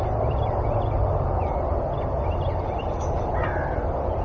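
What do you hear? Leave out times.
Birds calling in the background.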